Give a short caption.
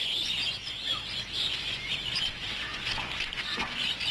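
Birds chirping over a steady, high-pitched background hum.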